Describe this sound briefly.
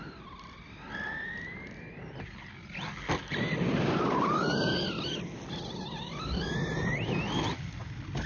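Electric motor of an RC monster truck (Rival MT8 on a 6S battery) whining as it drives, the pitch rising and falling with the throttle.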